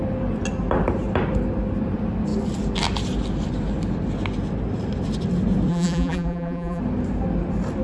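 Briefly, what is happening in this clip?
Small metal emblems being handled and set down on a paper-covered table.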